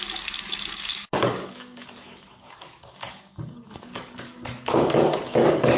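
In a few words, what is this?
water tap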